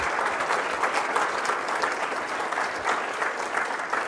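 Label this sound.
applause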